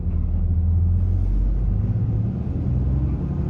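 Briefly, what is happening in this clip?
Cabin sound of a 1990 Isuzu Journey P-LR312F bus under way.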